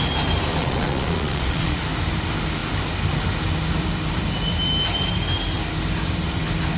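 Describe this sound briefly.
Wheat pouring in a steady stream from a tipped trailer body through the steel grating of a silo intake pit: a continuous hiss over a steady low hum.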